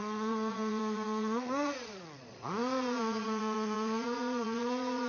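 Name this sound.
chainsaw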